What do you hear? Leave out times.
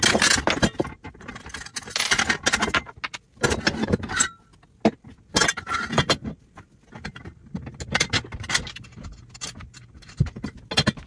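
Metal parts clinking and rattling in irregular bursts.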